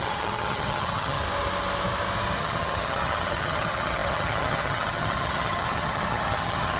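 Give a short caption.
Ford farm tractor's diesel engine running hard under load, hauling a heavily loaded soil trolley up a dirt ramp; a loud, steady drone.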